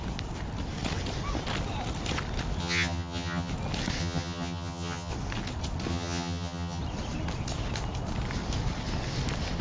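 Footsteps crunching on a gravel road, faint and irregular.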